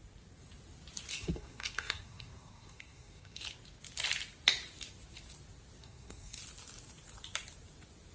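Plastic piping bag crinkling and crackling in a hand as it is squeezed empty, in a few short spells with sharp clicks, the loudest click a little under four and a half seconds in.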